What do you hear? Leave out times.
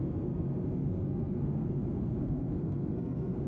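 Cabin noise of a Boeing 737-800 in cruise, heard inside the cabin: a steady low roar of airflow and its CFM56 jet engines, with a low hum running through it.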